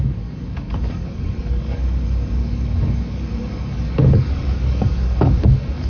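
Objects handled on a wooden desk: one loud sharp knock about three and a half seconds in, then a quick pair of knocks about a second later, over a low steady rumble.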